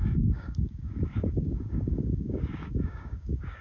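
A hiker breathing hard in quick, repeated breaths, out of breath from climbing at high altitude without being acclimated, with a low rumble of wind on the phone's microphone.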